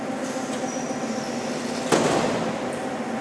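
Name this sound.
metro train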